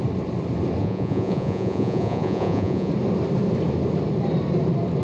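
Electric commuter train running between stations, heard from inside the passenger car: a steady rumble of wheels on the rails.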